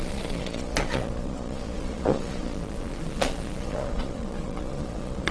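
A handful of light knocks and clicks as a full-face powered air-purifying respirator mask, with its filter and fan unit attached, is handled and set down on a table. The loudest is a dull thump a little over two seconds in, over a steady faint hum.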